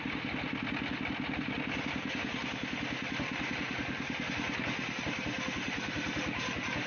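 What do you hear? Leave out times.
Engine-driven table circular saw running steadily at speed, cutting coconut-trunk wood into beams.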